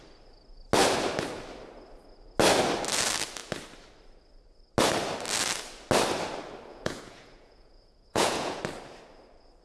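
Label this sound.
fireworks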